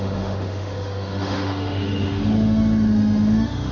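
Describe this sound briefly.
Engine of a concrete truck running steadily, with a low hum.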